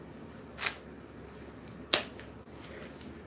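Two short, sharp clicks, about half a second in and again about two seconds in, the second louder: plastic cups and a stir stick being picked up and set down on the work table.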